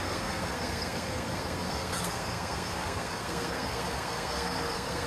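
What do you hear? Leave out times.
Insects chirping in a steady pulsing trill, over a low steady rumble.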